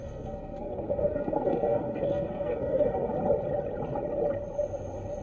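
A scuba diver breathing out through the regulator, heard underwater: a crackling rush of rising bubbles from about a second in until about four and a half seconds, over a steady low hum.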